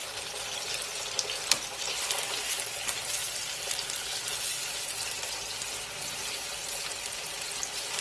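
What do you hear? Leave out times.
Halved potatoes sizzling steadily as they fry in a non-stick frying pan. A few light clicks come as silicone-tipped tongs turn the pieces.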